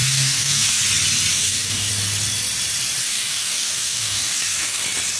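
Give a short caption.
Compressed-air bedliner spray gun, the Raptor liner bottle screwed beneath it, hissing steadily as it sprays liner.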